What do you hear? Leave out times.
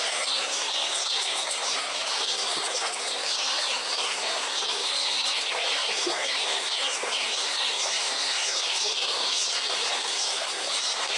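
Birdsong over a steady hiss: several birds chirping and trilling throughout.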